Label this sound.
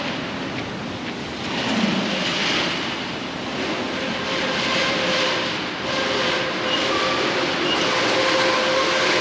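vehicle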